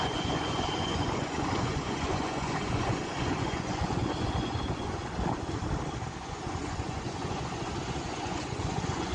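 Motorcycle running steadily on the move, its engine blending with rushing road and wind noise.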